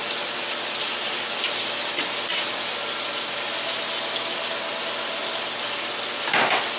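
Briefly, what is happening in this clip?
Chicken frying in hot shortening in a cast-iron skillet, a steady sizzle.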